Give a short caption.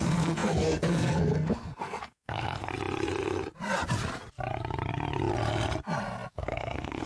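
Big cat snarling and roaring in about six harsh bursts, each cut off abruptly by a short silence.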